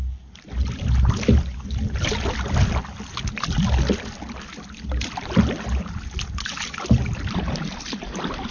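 Kayak paddle strokes splashing and dripping in choppy water, in an irregular rhythm, with wind buffeting the microphone in low rumbles.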